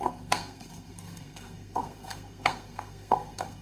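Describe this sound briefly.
Metal spoon clinking and scraping against a glass bowl while stirring melted butter into dry biscuit crumbs. The taps are light and irregular.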